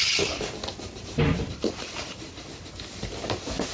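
Pencil scratching on sketchbook paper, with a few light knocks scattered through as pencils and a pencil case are handled.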